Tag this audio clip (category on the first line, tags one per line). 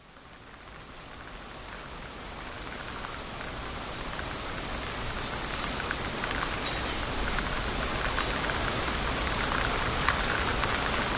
Soundscapes > Nature
drizzle
drizzling
drizzly
nature
Phone-recording
rain